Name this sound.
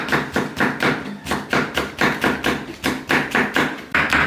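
knife chopping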